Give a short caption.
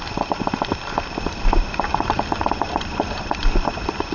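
Irregular crackle of snapping shrimp on a Hawaiian reef, heard underwater as many sharp clicks of varying loudness, over a faint steady hiss.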